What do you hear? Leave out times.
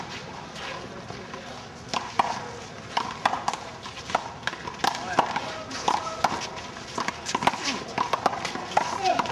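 One-wall handball being played: the rubber ball slaps sharply and irregularly off the hand, the concrete wall and the ground, many short smacks, with players' voices calling out.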